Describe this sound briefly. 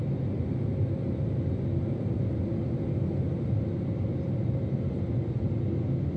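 Steady cabin roar of a jet airliner in flight: a low rumble of engine and airflow noise with a faint steady hum from the turbofan engines.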